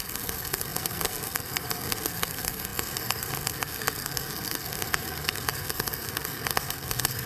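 Stick (SMAW) welding arc burning steadily while laying a cap bead on steel plate: a continuous crackling sizzle with dense, rapid pops.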